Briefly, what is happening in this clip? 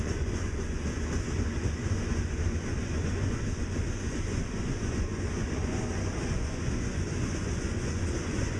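Loaded rock-train gondola cars rolling past: a steady rumble of steel wheels on the rail.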